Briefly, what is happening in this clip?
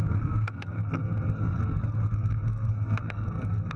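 A vehicle's engine running steadily at road speed, with wind and road noise on a low-mounted action camera.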